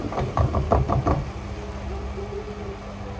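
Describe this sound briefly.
Onion-tomato masala cooking in a steel pot while a plastic spoon stirs it.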